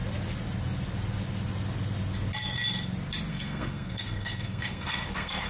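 A spoon clinking repeatedly against a bowl while shampoo is stirred in it. There are about ten ringing clinks in quick, uneven succession, starting about two seconds in, over a steady low hum.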